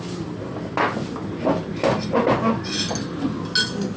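Dishes and cutlery clinking on a table: a few sharp knocks, then a quick run of ringing clinks near the end.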